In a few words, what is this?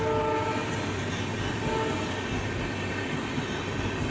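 diesel train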